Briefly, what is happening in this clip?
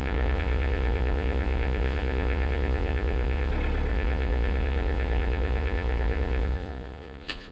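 Kioti tractor's diesel engine running steadily at working speed.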